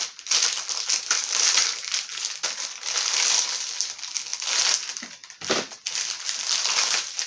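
Toy packaging crinkling and rustling as hands rummage through it to find parts. The crackling is continuous and irregular, with a brief lull about five seconds in.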